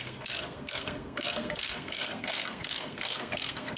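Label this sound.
ratchet wrench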